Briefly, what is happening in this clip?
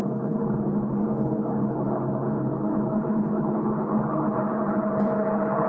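Large 60-inch symphonic gong sounding continuously: a steady, dense wash of many overlapping tones with no separate strikes to be heard.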